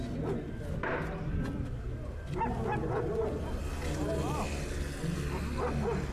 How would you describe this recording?
Des hommes discutent dans un café et des ouvriers travaillent le métal avec un marteau dans un atelier de ferronnerie. Son enregistré par Chahine et Loubna.